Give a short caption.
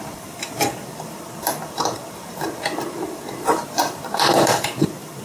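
Irregular small plastic clicks and taps, with faint rustling between them, as cable connectors are handled and pushed onto a desktop PC motherboard's headers.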